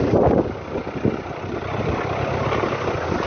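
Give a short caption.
Off-road vehicle engine running as it drives over a rough dirt track, with irregular knocks and jolts from the bumpy ride.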